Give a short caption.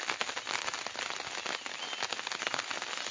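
Steady rain falling on a field of crops and wet ground, an even hiss of many small drop impacts.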